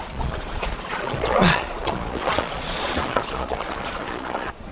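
Sea swell washing and sloshing over a rock ledge beside an inflatable paddleboard, with a few short knocks and bumps.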